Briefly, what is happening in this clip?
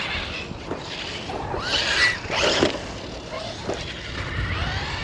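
Brushless electric motor of a Rustler BL-2s RC truck whining, its pitch rising and falling as the throttle is worked.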